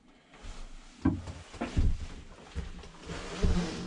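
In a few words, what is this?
footsteps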